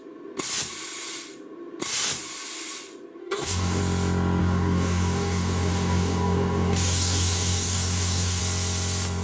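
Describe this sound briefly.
Plasma cutter torch being triggered again and again.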